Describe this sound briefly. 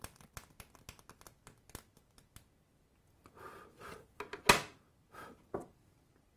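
Small clicks and taps of hands handling a steel mesh wick and a disposable lighter.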